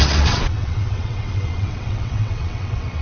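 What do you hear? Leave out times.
Newspaper masking paper crinkling and rustling as it is pressed and taped onto a motorhome's front cap, over a steady low hum.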